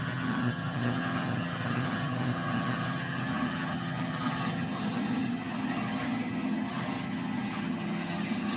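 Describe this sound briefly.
John Deere 6850 self-propelled forage harvester at work chopping wilted grass for silage, its engine and chopping machinery running under load with a steady drone, together with the tractor pulling the silage trailer alongside.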